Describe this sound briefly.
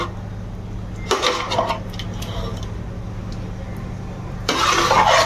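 Steel serving spoon scraping and clinking against a metal cooking pot and a steel plate as thick dalcha is ladled out over rice, in several short bursts with a few sharp clinks. A steady low hum runs underneath.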